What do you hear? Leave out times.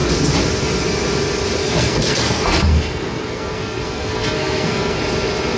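Trolleybus doors opening at a stop: a light clatter.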